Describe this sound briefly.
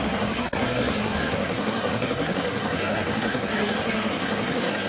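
A steady machine hum, running without a break.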